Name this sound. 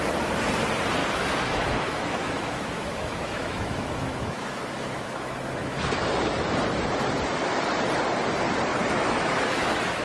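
ocean waves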